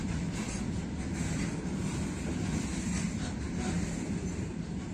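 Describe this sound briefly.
Freight train of open hopper wagons running through at speed: a steady rumble of wagons and wheels, with clattering over the rail joints.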